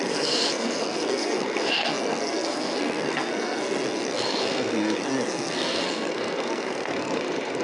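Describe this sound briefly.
Steady rush of a fast-flowing river current, with a few faint clicks.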